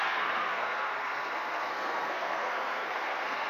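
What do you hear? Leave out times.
Shallow sea surf washing up the sand around a microphone at the water's edge.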